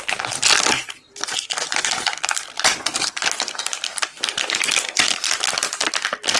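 Plastic wrapping crinkling and tearing as a trading-card pack is opened by hand, in irregular crackling handfuls with a couple of short pauses.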